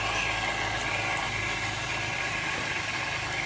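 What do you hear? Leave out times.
A steady, low mechanical hum.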